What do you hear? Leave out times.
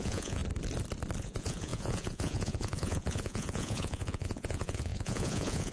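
Wind rushing over the microphone and knobby mountain-bike tyres rolling fast over a loose gravel dirt trail, with the bike knocking and rattling over bumps.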